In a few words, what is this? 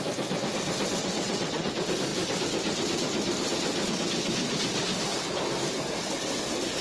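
steam train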